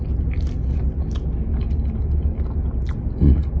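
Close-up chewing of a mouthful of warm custard egg tart, with many small wet mouth clicks. A short hum of the voice comes about three and a half seconds in.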